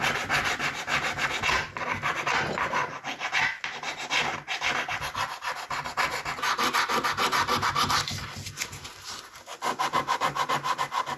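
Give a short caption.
A flat blade scraping along a metal tube from an old blowtorch in quick, repeated strokes, taking off old coating and residue. There are brief pauses between strokes and a few sharp clicks.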